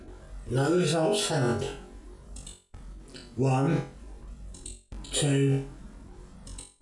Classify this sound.
Speech > Solo speech